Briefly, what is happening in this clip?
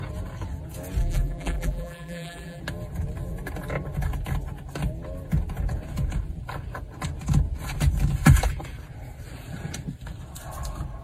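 Handling noise as a steering wheel cover is stretched and pushed onto the wheel rim.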